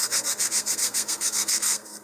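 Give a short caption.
A model rocket fin's edge being sanded on 150-grit sandpaper on a hand sanding tee.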